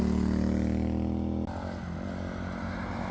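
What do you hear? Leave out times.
Motorcycles riding past one after another, engines rising and falling in pitch as they accelerate through the bends. The sound changes abruptly several times where one clip cuts to the next.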